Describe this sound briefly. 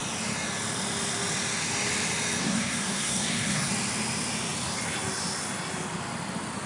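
E-flite Blade 450 electric RC helicopter in flight: the brushless motor and main rotor give a steady high whine with a buzz beneath, its tone sweeping up and down as the helicopter moves.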